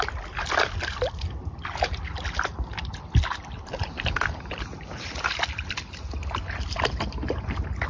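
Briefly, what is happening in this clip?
Vizsla puppy wading in shallow water and lapping it up as it drinks, making small irregular splashes and sloshes.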